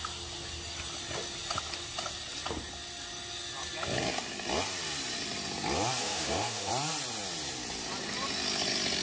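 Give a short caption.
Chainsaw running while cutting branches of a large fig tree.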